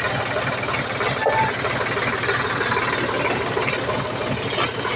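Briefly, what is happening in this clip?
Sonalika DI 745 III Sikander tractor's diesel engine idling steadily with an even low rhythmic knock, and a few light clicks here and there.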